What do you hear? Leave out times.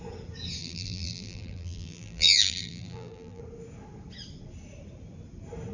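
Songbird calls.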